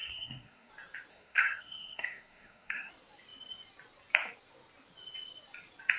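Small screwdriver clicking against a screw as it drives the screw through an LED board into the bulb's heat sink: a few sharp, light clicks at uneven intervals.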